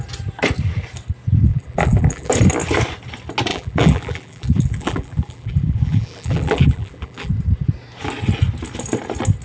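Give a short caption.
A kitten batting and pouncing on a small plastic toy ball in a cardboard box. Irregular knocks and scrabbling of ball and paws on the cardboard.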